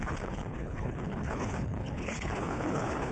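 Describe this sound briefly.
Loud, steady rush of wind buffeting the microphone at inline-skating speed on asphalt, mixed with the rumble of skate wheels rolling on the track.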